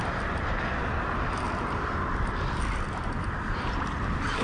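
Steady rumbling wind noise on the microphone, with choppy water splashing around a kayak.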